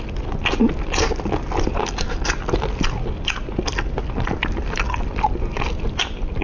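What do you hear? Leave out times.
Close-miked eating of cola-glazed chicken wings: chewing and biting, with many short irregular clicks as the meat is torn and pulled from the bone and fingers are sucked, over a low steady hum.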